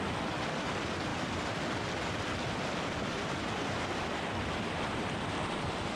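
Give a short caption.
Shallow mountain stream running over gravel and stones, a steady rushing hiss.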